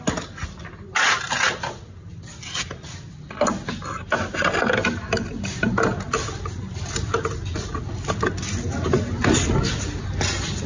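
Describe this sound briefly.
Scattered metal clicks, clinks and knocks as tools and a motorcycle engine's side cover are handled and fitted back over the flywheel.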